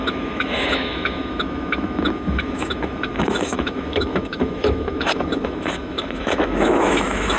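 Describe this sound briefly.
Inside a car.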